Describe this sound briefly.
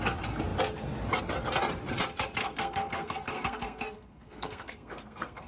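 Excavator-mounted hydraulic breaker hammering concrete road paving in a rapid, even train of blows, over the excavator's diesel engine running.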